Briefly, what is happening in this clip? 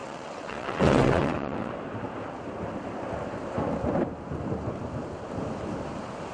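Torrential thunderstorm rain pouring steadily.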